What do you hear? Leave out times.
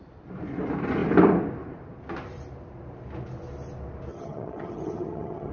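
Stiff broom scrubbing a wet tiled floor covered in water.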